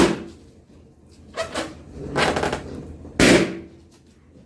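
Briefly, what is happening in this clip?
Inflated rubber party balloons popping one after another as they are pricked with a needle.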